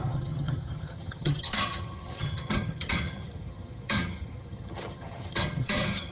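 Stainless steel exhaust pipe being fitted by hand into a slip-fit joint at the muffler: a string of sharp metal-on-metal clinks and knocks about half a second to a second apart, each ringing briefly.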